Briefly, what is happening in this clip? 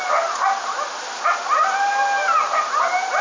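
Coyote pack yipping and howling, played back from a video: a faint chorus of several overlapping short calls that rise and fall in pitch.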